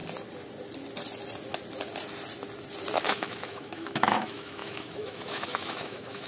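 Bubble wrap and plastic wrapping crinkling and rustling as hands unwrap a smartphone box, in irregular crackles with louder bursts about three and four seconds in.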